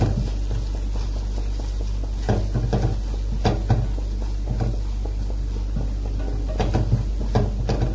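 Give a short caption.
Silicone spatula stirring and scraping onions and spice powders around a stainless steel pan.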